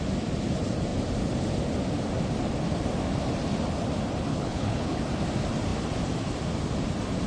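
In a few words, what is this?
ocean surf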